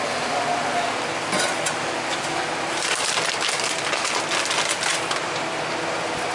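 Hot roast chicken's drippings sizzling in a metal roasting pan fresh from the oven: a steady hiss, with a burst of sharp, irregular pops and crackles about three to five seconds in.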